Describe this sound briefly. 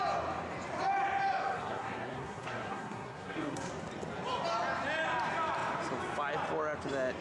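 Indistinct shouting from coaches and spectators echoing in a gymnasium, with a few light knocks from wrestlers moving on the mat.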